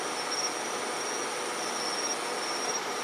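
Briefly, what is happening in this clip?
A steady chorus of night insects, with thin, even high-pitched trills over a soft hiss.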